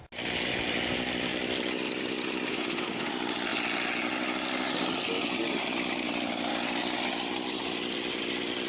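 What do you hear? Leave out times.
Vacuum cleaner running as its nozzle sucks up broken window glass from a van floor.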